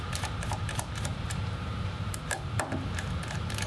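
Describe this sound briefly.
Small screwdriver clicking and scraping on the metal display hinges of a Dell Inspiron 15 7567 as their Phillips screws are backed out.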